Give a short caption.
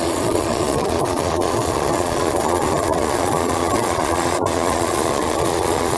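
Propane weed-burner torch burning steadily, a loud, even rushing sound, as its flame is played along a timber beam to scorch the surface.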